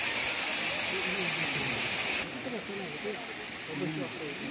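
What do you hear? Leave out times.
Steady rushing hiss of water falling from a cliffside waterfall.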